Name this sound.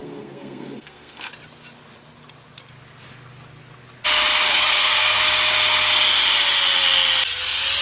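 angle grinder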